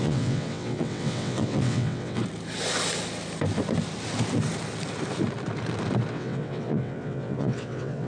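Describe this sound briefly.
Sleet and small hail striking a car's roof and windscreen, heard from inside the car.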